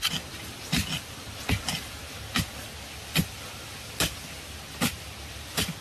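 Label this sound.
knocking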